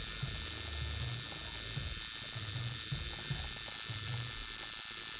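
Coil tattoo machine tuned as a liner, buzzing steadily at 6 volts.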